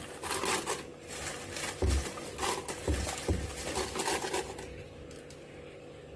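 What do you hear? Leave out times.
Cut pandan leaf pieces tipped from a stainless steel bowl into a plastic blender jug: dry rustling of the leaf pieces, with four dull knocks.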